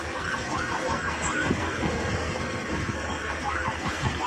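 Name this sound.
warning alarm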